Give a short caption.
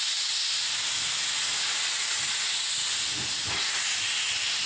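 LMS Princess Royal class 4-6-2 steam locomotive starting away with its cylinder drain cocks open: a loud, steady hiss of escaping steam.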